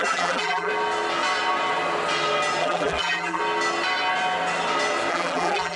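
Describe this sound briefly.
Church bells ringing a continuous peal, with strike after strike overlapping and ringing on.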